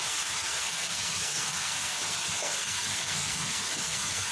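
Steady background hiss at an even level, with one faint tick about two and a half seconds in; the hand-mixing of flour in the bowl is not heard as distinct rustling.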